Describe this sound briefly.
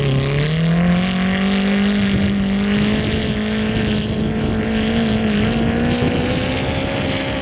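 Modified lawn pulling tractor's engine running hard under load as it drags a weight-transfer sled.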